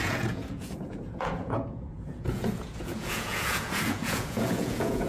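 A green plastic spin-mop bucket and its parts being handled and pulled out of a cardboard box: irregular cardboard and plastic rubbing and scraping, with a sharp knock about a second in.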